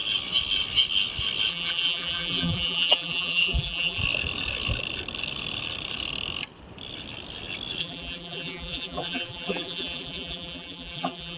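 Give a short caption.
Fishing reel ratcheting with a steady fast clicking while a fish is fought on the line.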